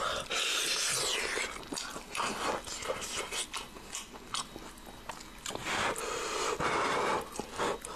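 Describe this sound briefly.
Close-miked chewing of soft braised meat on the bone.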